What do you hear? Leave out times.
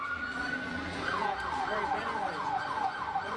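A siren sounding: one rising wail that holds its pitch.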